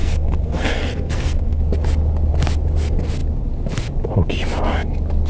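Footsteps on a hard, smooth floor, with scattered short knocks, over a steady low hum.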